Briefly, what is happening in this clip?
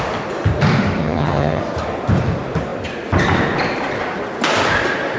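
Badminton rally.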